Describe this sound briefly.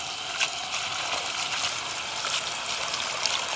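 Water running from an outdoor tap into a plastic bowl of herbs, splashing as hands stir and rinse the greens.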